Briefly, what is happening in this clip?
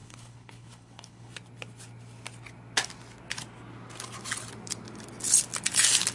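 Foil trading card packs being torn open and crinkled, in several bursts of crackling and tearing, with quieter stretches of cards being handled in between.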